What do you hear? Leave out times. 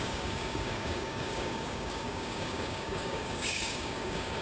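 A freight train of open engineers' wagons rolling past on jointed track.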